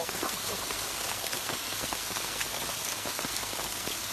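Heavy rain pouring onto a wet city street: a dense, steady hiss with many close drops ticking sharply.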